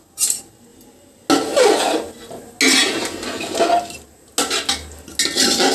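A metal spoon stirring and scraping in a cooking pot, in several clattering bouts of a second or two each.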